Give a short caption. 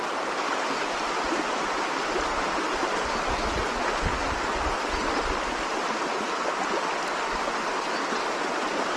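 Steady rush of flowing stream water.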